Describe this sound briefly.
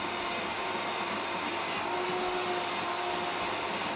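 A high-powered countertop blender runs steadily at speed with a motor whine, blending a thick cashew cream while the tamper pushes it down. The pitch wavers a little now and then under the thick load.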